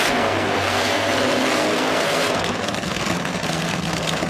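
Supercharged nitromethane Funny Car engine running hard during a burnout, very loud. About two and a half seconds in it drops a little and settles into a steadier low drone.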